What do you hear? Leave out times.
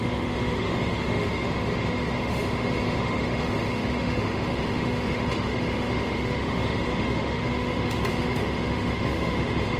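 Vehicle engine idling steadily, heard from inside the cab, with a constant high whine over the hum.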